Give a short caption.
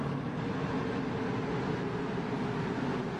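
Alstom NS-04 rubber-tyred metro train arriving and braking to a stop at a platform.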